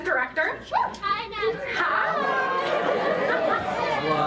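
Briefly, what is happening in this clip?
Speech: a woman talking into a microphone.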